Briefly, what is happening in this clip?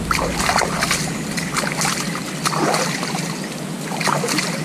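Hands sloshing and splashing in shallow pond water at the bank, a series of short irregular splashes.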